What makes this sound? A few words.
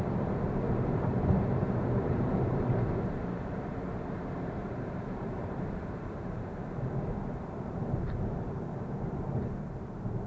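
car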